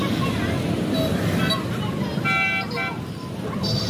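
Busy street noise with voices, and a vehicle horn sounding one short steady toot for about half a second past the middle.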